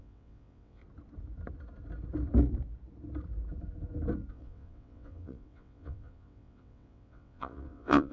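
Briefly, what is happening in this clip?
A canoe's hull knocking and rubbing as it is paddled.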